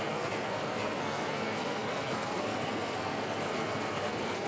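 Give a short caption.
SAFO DNAA 140 log-rounding machine running empty after being switched on: a steady mechanical running noise from its motors, cutter head and feed-roller drives, even throughout.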